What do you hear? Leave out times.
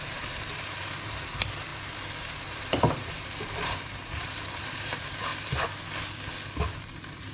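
Chopped spinach sizzling in a frying pan as a spatula stirs it, with scattered knocks and scrapes of the spatula against the pan.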